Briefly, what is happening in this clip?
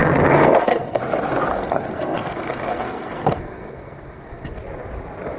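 Skateboard wheels rolling over concrete and asphalt, with sharp clacks of the board being popped and landed several times.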